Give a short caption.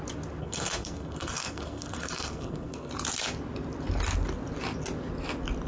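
Loud, crisp crunches of teeth biting into a raw Korean green onion (daepa) stalk.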